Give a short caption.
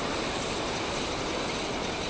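Steady rushing of breaking surf and foamy wash on the shore, close to the microphone.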